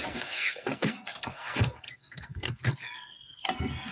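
Scattered light clicks and knocks from the controls of a Hindustan Ambassador's cabin being handled, the gear lever worked and the steering wheel turned, with the engine not running.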